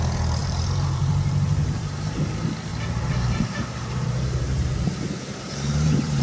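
Small diesel farm tractor engine running steadily while towing a loaded trailer of rice sacks. It eases off briefly about five and a half seconds in, then picks up louder.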